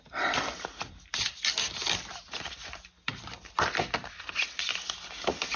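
Paper leaflets and brochures rustling as they are handled and fanned out, with a couple of sharp ticks a little before three and a half seconds in.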